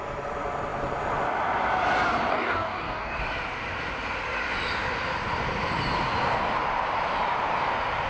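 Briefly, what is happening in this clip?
Container wagons of an intermodal freight train rolling past at speed.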